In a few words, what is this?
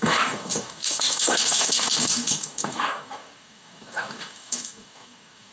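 dog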